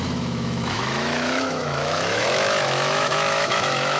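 Rock bouncer buggy's LS V8 engine revving hard at full throttle as it launches up a steep muddy hill. The revs jump sharply about a second in, then rise and fall as the tyres bite and spin.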